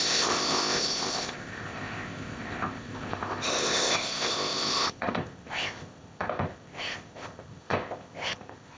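A drill press with a cutter runs steadily, milling into a wooden Japanese plane block. About four and a half seconds in, it cuts to a quick run of short strokes of a small hand plane shaving the wood of a block.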